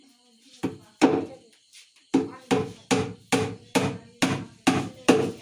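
Hammer driving small nails into a plywood speaker cabinet: two blows about half a second in, then after a short pause a steady run of about nine sharp blows, roughly two and a half a second.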